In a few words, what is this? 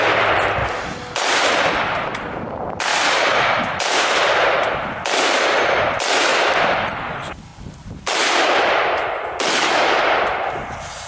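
rifle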